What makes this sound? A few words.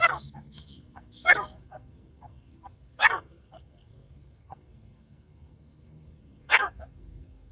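francolin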